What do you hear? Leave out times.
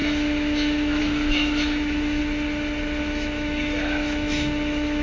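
Steady machinery hum: one constant droning tone over a noisy rumble, unchanging throughout.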